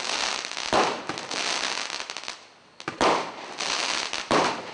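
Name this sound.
firework cake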